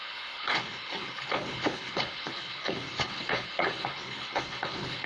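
Wooden rolling pin tamping shredded cabbage and carrot down into a glass jar: a run of about fifteen knocks, roughly three a second, starting just under half a second in.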